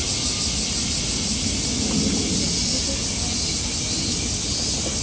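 Steady outdoor ambience: an even high hiss over a low rumble, with no distinct event.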